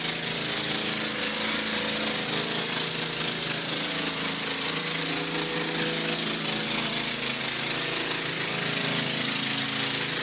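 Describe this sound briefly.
Pressure washer running steadily, with the loud hiss of a 15-inch surface cleaner spraying water onto concrete.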